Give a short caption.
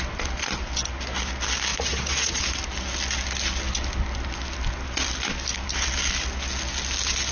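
Bubble-wrap packaging crinkling as it is handled and slit open with a cutter, with a few sharp crackles.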